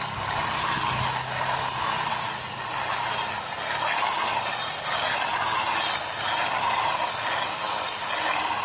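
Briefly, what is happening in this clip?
Cordless battery-powered string trimmer on small wheels, its electric motor running steadily as the spinning line cuts through grass and weeds.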